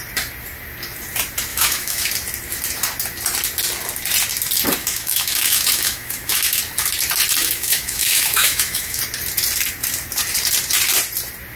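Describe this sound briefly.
Plastic packaging crinkling and rustling, mixed with many small clicks and taps as the parts and pins of a tripod speaker stand are handled.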